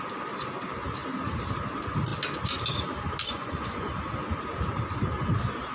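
A table knife clicking and scraping against a stainless steel plate as a bread sandwich is cut, with a few sharp clicks about two to three seconds in. A steady hum runs underneath.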